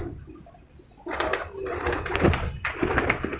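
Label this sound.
pigeons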